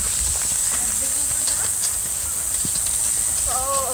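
Hoofbeats of a ridden horse walking on grass and dirt, soft and irregular. A brief voice comes in near the end.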